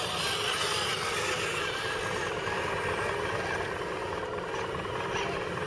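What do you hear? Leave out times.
Electric motors and gearboxes of radio-controlled scale crawler trucks whining steadily as they crawl over loose rock.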